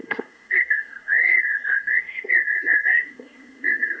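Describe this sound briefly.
A person whistling: a single clear tone sliding up and down in short, wavering phrases with pauses between.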